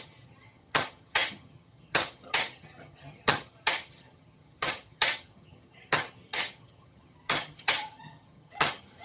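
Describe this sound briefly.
A hand hammer and a sledgehammer taking turns striking a red-hot blade of leaf-spring steel on an anvil.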